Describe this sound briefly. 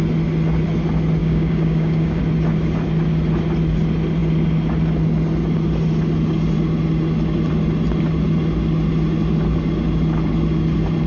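Airliner cabin noise heard from a window seat: a loud, steady engine drone with a strong constant low hum, while the plane is on the ground among other aircraft.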